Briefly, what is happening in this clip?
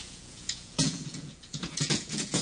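Scattered knocks and clicks of picture frames and wooden furniture being handled and shifted.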